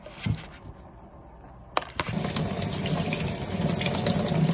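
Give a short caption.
Kitchen tap running onto vegetables and cherry tomatoes in a stainless mesh colander as they are rinsed by hand.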